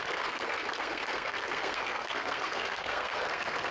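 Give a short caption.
Large audience applauding steadily, a dense, even wash of many hands clapping.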